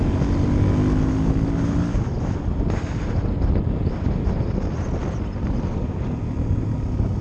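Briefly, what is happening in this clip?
Suzuki DR-Z400's single-cylinder four-stroke engine running under way.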